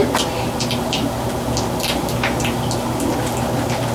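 Irregular soft clicks and wet ticks, a few each second, over a steady low hum.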